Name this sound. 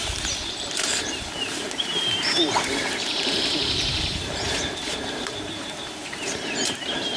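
forest ambience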